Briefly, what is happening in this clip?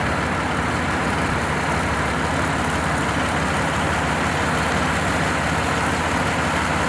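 Mercedes-Benz Unimog fire truck's diesel engine idling steadily.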